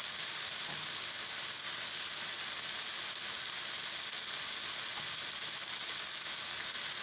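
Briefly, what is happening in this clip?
Bite-size chicken breast pieces sizzling steadily in oil in a frying pan, an even hiss while they cook through.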